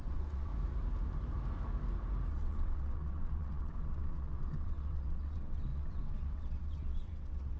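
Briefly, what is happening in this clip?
A car driving: a steady low rumble of engine and road noise, with a few faint ticks scattered through it.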